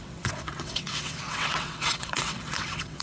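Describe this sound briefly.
Paper stickers being handled, peeled from their backing and pressed onto a planner page.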